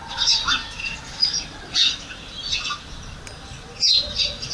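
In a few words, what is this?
welding arc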